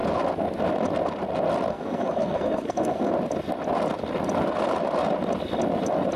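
Claas Jaguar 850 self-propelled forage harvester running under load, chopping grass and blowing it through its spout into a trailer, mixed with the engine of the tractor pulling alongside. A steady machine din.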